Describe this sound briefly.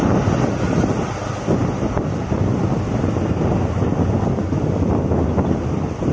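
Express passenger train running, its wheels rumbling and rattling steadily on the track, heard through an open coach window.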